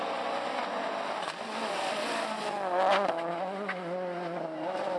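Ford Fiesta RS WRC rally car's 1.6-litre turbocharged four-cylinder engine revving hard, its pitch rising and falling as it works through the gears. About three seconds in it peaks with a few sharp pops.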